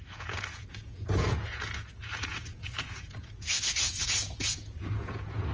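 Hands crumbling and rubbing crunchy lumps of gym chalk into powder, with gritty crunching and rubbing throughout. There is a heavier crunch with a thud about one and a half seconds in, and a quick run of about five loud, sharp, hissy rubs of chalk-covered palms about four seconds in.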